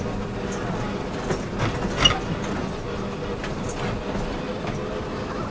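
Amusement-park train carriage rolling along its track: a steady rumble of wheels on rails, with a few sharp clicks and a faint steady whine.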